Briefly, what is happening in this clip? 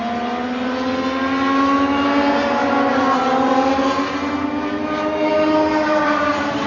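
A pack of Legends race cars, each with a Yamaha motorcycle engine, racing at high revs. Several engine notes overlap, their pitches rising and falling as the drivers accelerate and lift.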